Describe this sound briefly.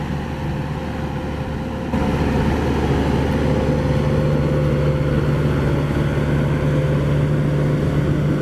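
Massey Ferguson 4299 tractor's diesel engine running steadily under load as it pulls a 56-disc offset disc harrow through the soil.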